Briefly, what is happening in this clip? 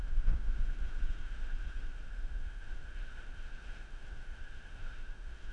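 Sailing yacht under way: wind rumbling on an action camera's microphone and water rushing past the hull, with a faint steady high whistle.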